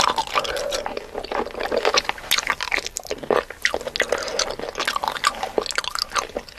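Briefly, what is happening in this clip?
Close-miked chewing and lip smacking of a chicken foot in thick spicy seblak sauce.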